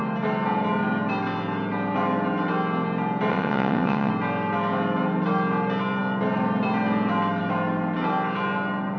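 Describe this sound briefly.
The eight church bells of a bell gate, weighing from 220 kg to 2800 kg, ringing together as a peal. Many overlapping strikes at different pitches over a deep hum, steady and unbroken.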